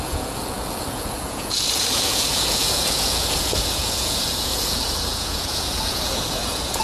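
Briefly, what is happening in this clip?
Wind buffeting the microphone of a bicycle-mounted action camera while riding, with tyre and road noise and a few thumps from bumps in the pavement.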